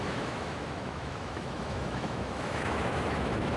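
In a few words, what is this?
ocean surf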